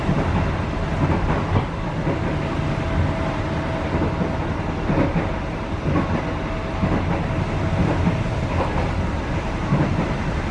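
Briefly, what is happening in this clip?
Passenger train running at speed, heard from inside a mild-steel economy coach: a steady rumble of wheels on rail with a clickety-clack over the rail joints.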